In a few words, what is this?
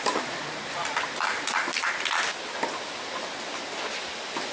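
tennis ball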